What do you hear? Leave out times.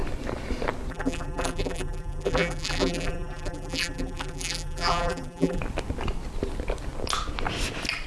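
Close-miked chewing of a mouthful of soft cream cake, with many short sharp mouth clicks throughout.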